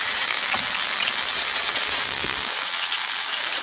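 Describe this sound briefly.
Haddock fillets frying in oil in a nonstick pan.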